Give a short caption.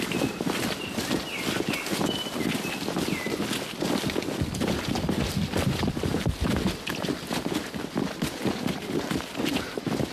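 Many irregular knocks, crunches and rustles of people moving and working in dry undergrowth, with faint voices underneath.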